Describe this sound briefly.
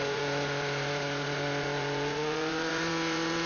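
Portable fire pump's engine revving sharply up and running at high revs, driving water out to two hose lines. Its pitch holds high with slight wavering.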